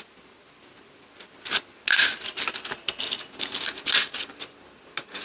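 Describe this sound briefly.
Soft freezer frost being crunched and chewed.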